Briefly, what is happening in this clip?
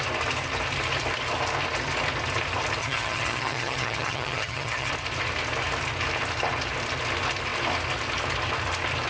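Karaage (Japanese fried chicken) deep-frying in a pot of hot oil: a steady, dense crackling sizzle of bubbling oil that stays the same throughout.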